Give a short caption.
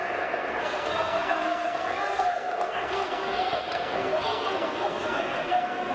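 Indoor handball game: players' voices shouting and calling over one another, with the ball bouncing and thudding on the court, all echoing in a large sports hall.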